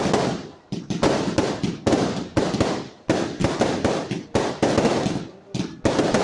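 Aerial fireworks firing shot after shot: a string of sudden loud bangs, roughly one to two a second, each fading away before the next.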